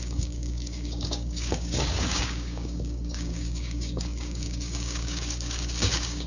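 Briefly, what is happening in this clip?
A hand in a disposable plastic glove tossing garlic chives and sliced onion with red chilli seasoning: the glove crinkles and the wet vegetables rustle and squish in irregular handfuls.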